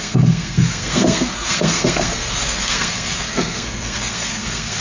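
A series of soft knocks as tomatoes and onions are dropped into a plastic bowl, along with handling of a plastic carrier bag. The knocks come mostly in the first two seconds, with one more about three and a half seconds in.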